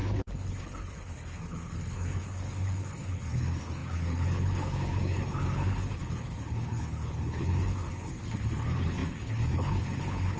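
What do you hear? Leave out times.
JCB 3DX backhoe loader's diesel engine running, a steady low drone that swells and eases as the machine works.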